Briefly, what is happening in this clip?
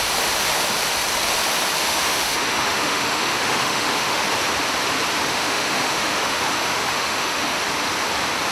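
Steady rushing of a tall, slender waterfall pouring down a rock face and splashing into a plunge pool.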